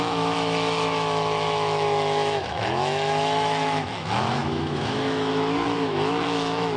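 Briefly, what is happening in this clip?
Engine of a mud-bogging vehicle held at high revs as it pushes through a mud pit. The revs drop and climb back several times.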